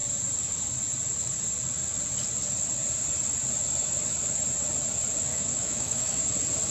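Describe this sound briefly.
Steady outdoor ambience: insects droning at a constant high pitch over a steady low rumble.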